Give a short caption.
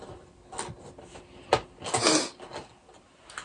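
Scattered light clicks and taps with brief rustling: makeup products, cases and brushes being picked up, opened and set down.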